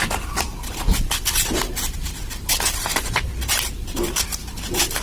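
Scissors snipping through craft paper, cutting it into a fringe of strips: a run of short, crisp snips with paper rustling.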